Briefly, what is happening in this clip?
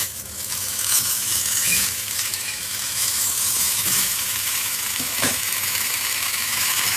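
Whole eggplants sizzling in a dry, very hot cast-iron mini Dutch oven, their own moisture spitting on the bare iron. The sizzle comes in two long stretches that cut off suddenly, with a few sharp clanks of metal between and during them.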